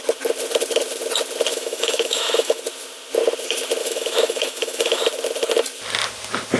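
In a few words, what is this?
screwdriver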